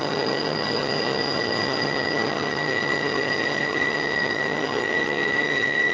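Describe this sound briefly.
Union Pacific passenger train on a tight mountain curve. The diesel locomotives pass first with a steady engine drone.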